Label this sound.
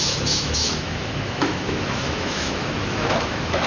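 spray can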